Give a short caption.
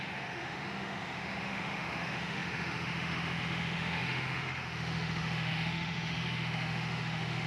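John Deere 5105 tractor's three-cylinder diesel engine running steadily under load, pulling a rotavator through the soil, with the steady noise of the tilling over it. The engine is running freely, not labouring.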